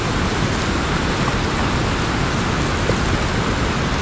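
Steady rain falling in an even hiss, with no thunderclap.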